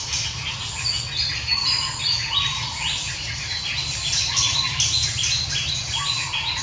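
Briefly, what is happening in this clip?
Outdoor woodland ambience.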